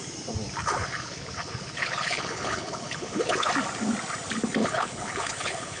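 Muddy water in a shallow pool sloshing and splashing in irregular short bursts as it is worked by hand, with scattered small knocks and a sharper one about four and a half seconds in.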